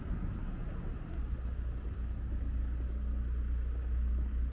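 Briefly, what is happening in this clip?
Street traffic noise.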